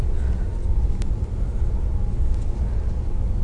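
A steady low rumble, with a few faint clicks and soft strokes of a dry-erase marker being drawn across a whiteboard.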